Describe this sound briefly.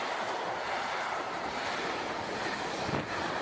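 Fast intermodal freight train behind a Siemens ES64F4 electric locomotive passing at speed.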